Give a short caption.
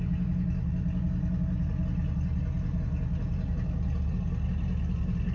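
Dodge Dakota R/T's 410 stroker V8 idling steadily, warming up after a cold start, with a deep, even exhaust note.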